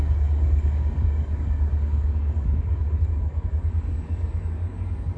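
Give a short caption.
A VIA Rail passenger train, its stainless-steel coaches hauled by an F40PH-2 diesel locomotive, rumbling away down the track.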